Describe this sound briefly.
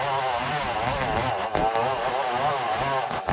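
Chainsaw ripping planks lengthwise from an ulin (Bornean ironwood) log, its engine running under load with a steadily wavering pitch.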